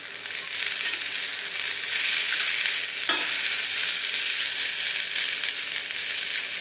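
Green beans and onions sizzling as they are stir-fried in a metal kadhai, a steel spatula scraping and turning them. The spatula knocks once sharply on the pan about three seconds in.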